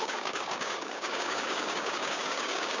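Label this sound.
maracas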